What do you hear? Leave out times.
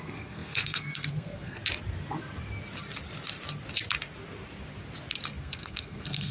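Cockatiel grinding its beak: faint, irregular dry clicks and crunches. This is the sound a relaxed, drowsy cockatiel makes as it settles to sleep.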